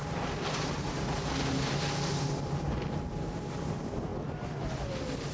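Stealth Cat speedboat under way at speed: wind buffeting the microphone over the steady drone of its engine, with louder rushes of wind about half a second in and again around one and a half seconds in.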